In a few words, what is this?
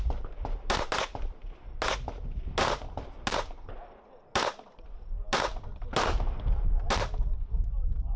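gun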